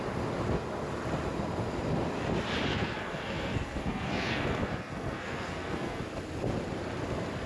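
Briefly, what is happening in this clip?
Wind buffeting the microphone of a motorcycle riding at speed, a heavy rushing noise that swells in repeated gusts, with the BMW R 1150 RS's boxer twin engine running faintly underneath.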